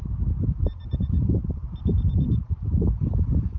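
Carp bite alarm on the rod rest giving two quick runs of rapid high beeps, about a second apart, the sign of line being drawn over its sensor. Heavy wind buffeting on the microphone is the loudest sound throughout.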